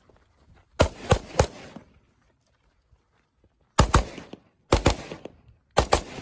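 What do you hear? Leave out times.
Carbine shots fired in rapid strings at match targets: a quick run of three cracks.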